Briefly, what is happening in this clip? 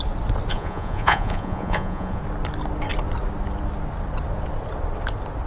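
A person eating curry with a spoon: chewing.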